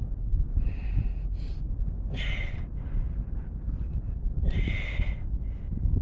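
A person breathing heavily close to the microphone, a breath about every two seconds, over a steady low rumble.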